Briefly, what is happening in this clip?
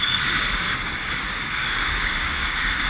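Snowboard sliding down groomed snow, its base and edges hissing and scraping steadily, mixed with wind rushing over the microphone.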